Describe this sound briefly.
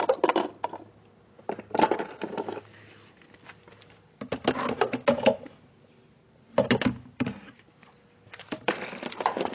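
Hard plastic toy mini wheelie bins clattering, knocking and scraping on concrete as they are picked up and set down with a reacher-grabber tool.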